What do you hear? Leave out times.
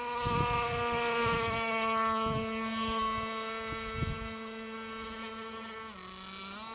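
Zenoah two-stroke gas engine of a freshly tuned 1/5-scale RC speedboat running at speed.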